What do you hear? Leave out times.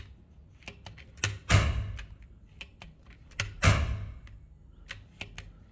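FX Impact M3 PCP air rifle fired repeatedly.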